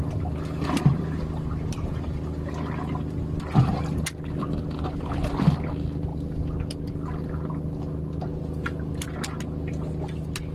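Water lapping and sloshing against the hull of a small fishing boat, over a steady low hum, with a few light clicks and taps.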